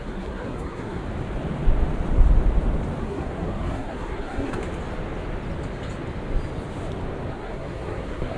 (binaural) tourists admiring the view and taking pictures on the observations deck. sounds of the crashing ways down the cliff many meters below.